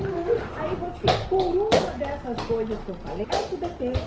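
A toddler babbling wordlessly in a high voice, with a few sharp knocks in between.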